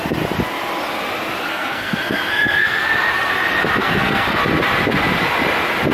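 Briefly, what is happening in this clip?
Boeing 737-800's CFM56 turbofan engines spooling up for takeoff.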